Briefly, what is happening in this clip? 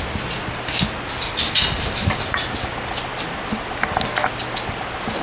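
Black-tailed prairie dog's claws scratching and pattering on plastic pipes and a parquet floor as it crawls in and through them. Scattered clicks and scrapes.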